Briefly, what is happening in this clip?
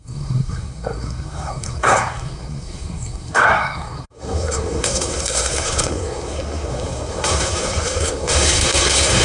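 Stick (arc) welding on steel box-section tubing.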